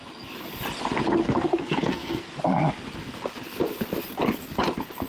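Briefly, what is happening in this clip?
Mountain bike riding down a dirt trail covered in fallen leaves: tyres rolling over leaves and dirt, with frequent rattles and knocks from the bike over bumps.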